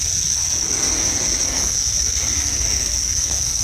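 Insects droning steadily in one high-pitched note, with a low rumble underneath.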